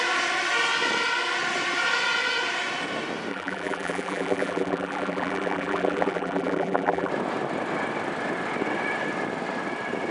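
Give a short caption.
Two-tone sirens of Dutch emergency vehicles, a fire engine among them, alternating high and low in regular steps, with several sirens at different pitches overlapping.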